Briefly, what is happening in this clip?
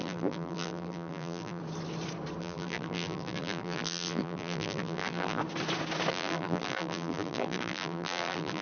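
Short hisses from an aerosol spray can and paper patterns rustling over a steady low shop hum.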